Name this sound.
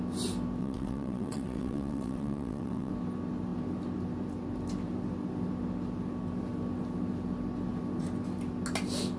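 cutlery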